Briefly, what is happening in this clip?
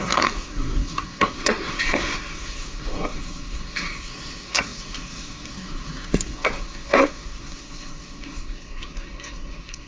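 Irregular light clicks and knocks of objects being handled.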